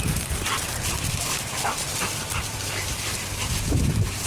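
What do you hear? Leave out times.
Two dogs, a large one and a puppy, playing rough, with brief yips and whimpers.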